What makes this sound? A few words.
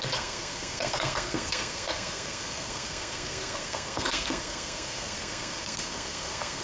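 computer keyboard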